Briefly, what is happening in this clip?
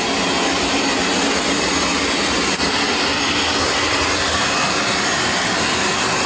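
A realme TechLife robot vacuum running, its suction fan making a steady whooshing noise with a faint whine, and a few small clicks as it works across the floor.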